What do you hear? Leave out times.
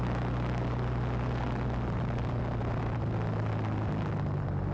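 Racing kart's engine running hard at speed, heard from onboard.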